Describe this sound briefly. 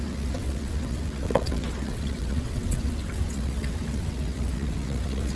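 A duck dabbling and slurping water from a shallow plastic tub, its bill scooping and dribbling water with small splashes and drips.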